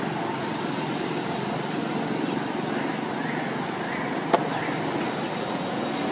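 Steady outdoor background noise, with a few faint short rising chirps near the middle and a single sharp click about four and a half seconds in.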